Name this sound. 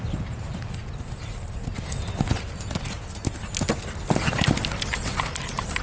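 horse hooves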